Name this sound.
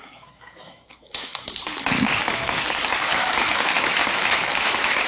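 applause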